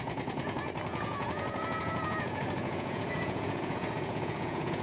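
Old Eicher tractor's diesel engine running at a fast, even beat of firing strokes.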